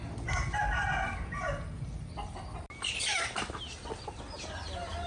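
A rooster crows once, starting about half a second in, over a low rumble. About halfway through there is a short, loud, raspy burst.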